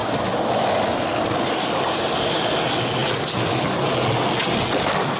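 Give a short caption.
Skateboard wheels rolling on concrete.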